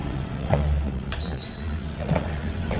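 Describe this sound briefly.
Motorised treadmill running at slow walking speed.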